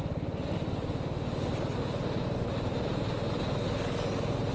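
Motorcycle engine running steadily under way, with an even, rapid pulsing beat.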